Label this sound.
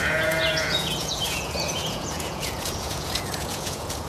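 sheep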